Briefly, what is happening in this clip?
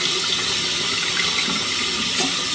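Bathroom sink tap running steadily into the basin during face washing.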